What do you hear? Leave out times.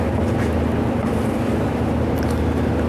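Screws being threaded by hand into metal retaining clips on a plastic splash shield, giving a few scattered light clicks and scrapes over a steady low hum.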